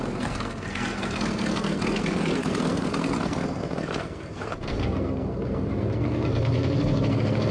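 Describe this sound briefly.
The 1968 Ford F350's 360 cubic-inch FE V8 running unevenly with a fast steady beat.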